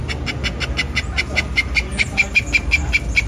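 An animal giving a rapid series of short, high-pitched calls, about five or six a second, growing louder toward the end.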